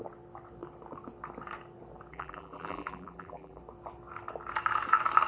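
Sipping and swallowing from a plastic cup of iced tea mixed with ginger ale, with small wet mouth clicks. From about four and a half seconds in, a steady crackling fizz of the carbonated drink.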